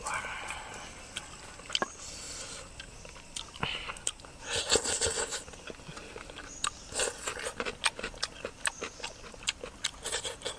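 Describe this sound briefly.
Whole boiled chicken being pulled apart by hand on a metal plate: wet tearing and crackling of skin and flesh, with many small clicks and squelches that come in bursts.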